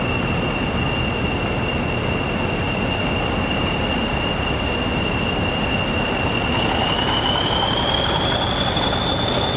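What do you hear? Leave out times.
English Electric Class 40 diesel locomotive running under power, its engine rumble topped by the high, steady turbocharger whistle these locomotives are known for.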